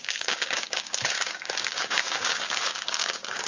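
Foil blind-bag packet crinkling and crackling as hands work it open and pull out the keyring figure, a dense run of irregular crackles.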